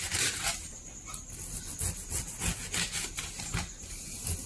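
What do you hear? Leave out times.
Large kitchen knife cutting the rind off a whole pineapple, giving irregular crisp cuts and scrapes, with occasional sharper knocks of the blade against a metal tray.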